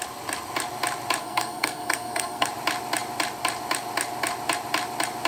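Singer Featherweight sewing machine stitching at a steady speed: an even motor hum with the needle mechanism clicking about five times a second, starting a moment in.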